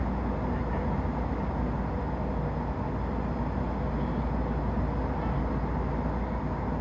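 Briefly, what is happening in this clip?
Steady cabin noise of an airliner in flight: the even rush of engines and airflow heard from inside the cabin, with a faint steady hum.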